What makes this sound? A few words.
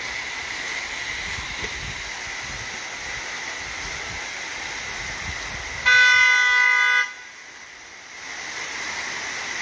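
car horn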